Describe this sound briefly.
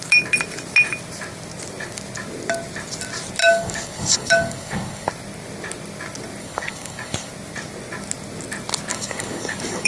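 A baby hedgehog eating from a china plate: faint, scattered clicks and clinks against the china, a few of them ringing briefly.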